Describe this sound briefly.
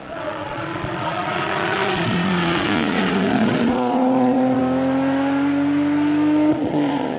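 BMW M3 E36 rally car's straight-six engine at full throttle, its pitch climbing hard and dropping back at each gear change as the car accelerates along the stage and passes.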